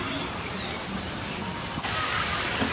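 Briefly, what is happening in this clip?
Potato snacks deep-frying in hot oil in a frying pan.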